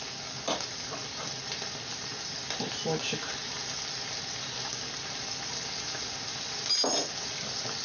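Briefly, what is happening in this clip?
Pork pieces frying in oil in a frying pan, a steady sizzle, with a few sharp knocks and clinks as slices of butter are cut and dropped into the pan.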